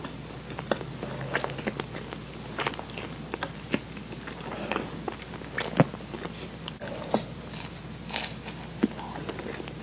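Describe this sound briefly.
Close-miked chewing with frequent sharp, wet mouth clicks and smacks, some of it a person biting into and eating a soft Twinkie sponge cake.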